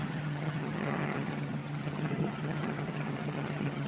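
Boat under way: a steady low engine hum under the wash of choppy water and wind on the microphone, with one brief thump about two and a half seconds in.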